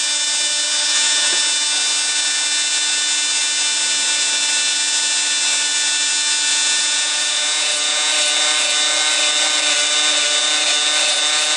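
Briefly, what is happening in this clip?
Handheld rotary tool with a small grinding stone grinding a cast brass sword crossguard: a steady high motor whine over a grinding hiss.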